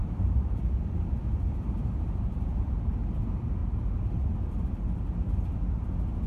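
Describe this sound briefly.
Steady low road and engine noise of a car driving at freeway speed.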